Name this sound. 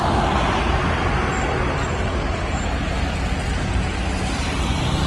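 bulldozer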